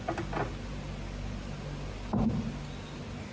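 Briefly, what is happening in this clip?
Irregular sharp ticks and knocks from a frying pan on an electric coil stove as it heats, about eight in all.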